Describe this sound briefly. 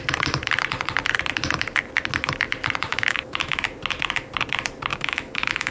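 Aula F99 mechanical keyboard with lubed linear switches being typed on.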